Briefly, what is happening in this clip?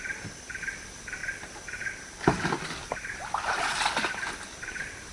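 Water splashing and dripping as a net fish trap is handled and lifted in swamp water.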